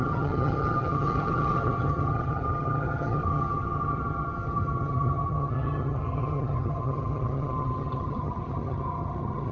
KulturpalastKlang / culture palace, Warschau / Warsaw - wind in elevator tubes, extended version